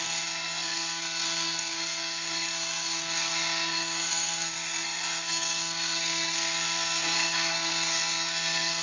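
CNC plasma cutter cutting steel plate: a steady hiss over a constant hum, with a faint whine gliding up and down as the torch traces the curved spoke shapes.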